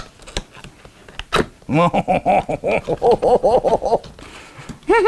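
A man giggling and squealing with excitement: a rapid string of high, wordless giggles lasting about two seconds, then a drawn-out squeal near the end. Before that, a few sharp clicks and scratches of fingers picking at the tape on a cardboard box.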